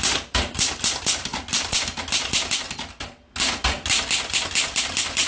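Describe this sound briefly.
Mercedes Prima manual typewriter being typed on.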